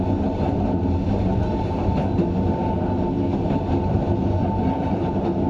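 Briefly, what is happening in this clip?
Kintetsu 260 series narrow-gauge electric train running steadily, heard from the driver's cab: the loud hum and growl of its nose-suspended traction motors and gears over the noise of wheels on rail.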